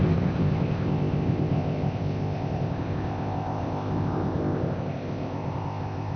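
Steady low rumble of a motor vehicle engine running, unbroken, with a soft hiss over it.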